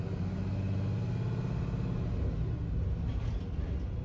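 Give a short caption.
2008 Nova Bus LFS city bus heard from inside the cabin.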